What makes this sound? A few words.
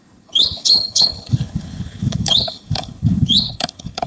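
bird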